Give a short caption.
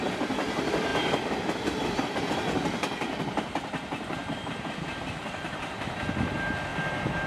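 Freight train cars, center beam flat cars and tank cars, rolling past at speed, their wheels rumbling and clattering over the rails.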